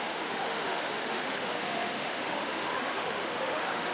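Steady splashing of swimmers racing freestyle, mixed with the constant din of spectators' voices around an indoor pool.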